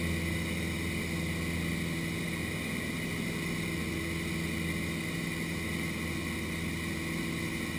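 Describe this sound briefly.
Cessna 152's four-cylinder Lycoming engine and propeller droning steadily in cruise, heard from inside the cabin.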